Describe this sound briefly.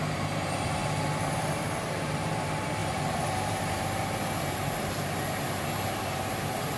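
Valtra S352 tractor's six-cylinder diesel running at high revs under heavy load, driving a Valentini Demonio 2000 forestry mulcher through the PTO as its rotor grinds stubble, soil and roots.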